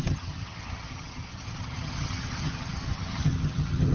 Soundscapes > Urban
An electric bus passing the recorder in a roundabout. The sound of the bus tires can be heard in the recording along with the sound of rain. Recorded on a Samsung Galaxy A54 5G. The recording was made during a windy and rainy afternoon in Tampere.
rain, bus, passing